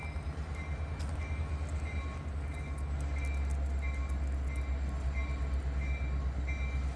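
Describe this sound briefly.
Approaching Norfolk Southern freight train.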